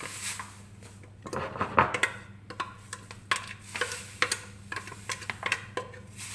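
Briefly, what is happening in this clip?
A metal spoon stirring a thick carrot cake batter in a glass mixing bowl.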